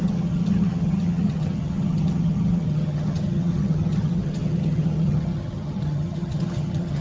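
2018 Blue Bird Vision school bus on the move, heard from inside the cabin: a steady engine drone over road rumble. The engine note dips and quietens about five and a half seconds in, as if the driver is easing off the throttle.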